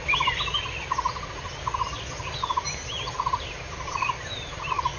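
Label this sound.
junglefowl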